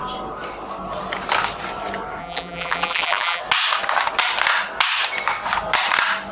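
A plastic toy pump-action shotgun being handled and its pump worked: a run of sharp, irregular plastic clicks and clacks, densest in the middle, ending with one sharp crack near the end.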